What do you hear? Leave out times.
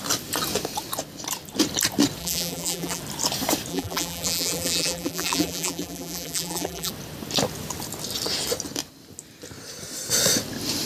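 A person eating close to the microphone: chewing and crunching food with many sharp mouth clicks and smacks.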